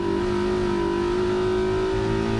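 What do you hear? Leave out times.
Vauxhall Firenza special saloon race car's engine heard from inside the cabin under hard acceleration.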